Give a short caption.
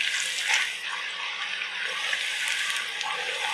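Breadcrumb-coated cauliflower florets deep-frying in hot oil.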